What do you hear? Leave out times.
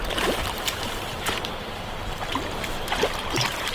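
A hooked trout splashing and thrashing at the river's surface beside the bank as it is played in to a landing net.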